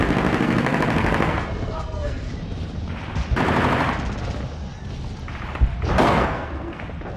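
Gunfire: a rapid machine-gun burst lasting about a second and a half, a shorter burst about three and a half seconds in, and a single loud shot about six seconds in.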